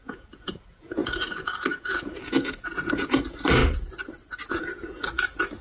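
Hex key and hands working at a roller chain and its tensioner: small scrapes and light metallic clicks, with one sharp click a little under three and a half seconds in.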